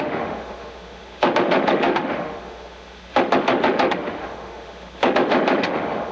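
Four short bursts of automatic fire from WWII submachine guns, about two seconds apart, each a rapid string of roughly six to eight shots trailing off in echo.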